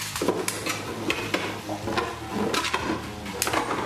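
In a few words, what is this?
spinning tops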